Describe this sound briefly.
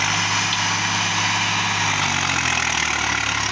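Swaraj 735 FE tractor's three-cylinder diesel engine running hard while hauling a loaded sand trolley through wet sand and mud, its note sagging slightly and recovering a few times under the load.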